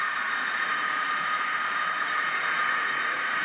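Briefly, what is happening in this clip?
HO-scale model train running on the layout: the locomotive's small electric motor whines steadily.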